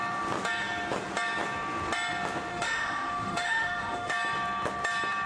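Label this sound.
firecrackers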